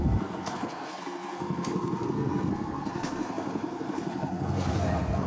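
Construction-site engine running steadily during a concrete pour, with a few sharp clicks and knocks from the work. Its deep rumble thins out for a moment about half a second in, then comes back.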